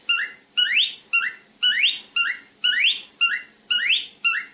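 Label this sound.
cockatiel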